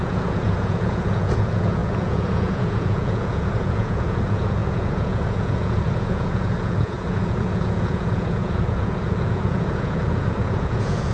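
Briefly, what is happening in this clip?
Heavy diesel engines of a recovery truck and a wheel loader running steadily.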